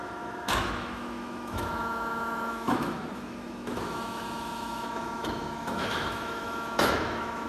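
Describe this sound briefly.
Pipe-bending machine running: a steady hum of several tones, broken by repeated short, louder bursts of clanking and rushing noise as it bends a steel pipe. The hum changes pitch after some of the bursts.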